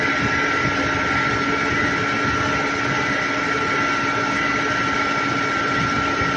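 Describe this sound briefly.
Fire-fighting robot's water cannon shooting a high-pressure jet, a steady rushing spray under a continuous mechanical drone with a high whining tone.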